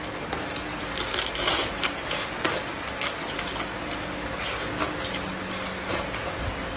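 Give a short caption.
A person eating with chopsticks: small scattered clicks and crackles of chewing and of chopsticks against the plate, over a steady background hiss with a faint hum.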